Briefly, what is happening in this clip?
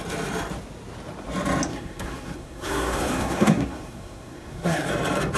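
Sharpie marker drawing a cut line on rough, rusty sheet steel.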